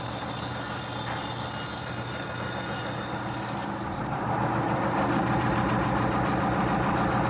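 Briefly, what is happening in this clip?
Bandsaw sawmill running with its blade cutting through a mahogany log.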